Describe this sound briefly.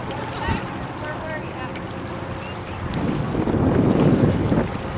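Outdoor lakeside ambience with faint distant voices.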